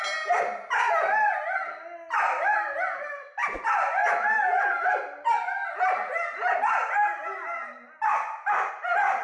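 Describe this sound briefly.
Weimaraner puppies "arguing" in play, vocalizing almost without pause in long, wavering howl-like calls mixed with barks, broken only by short gaps.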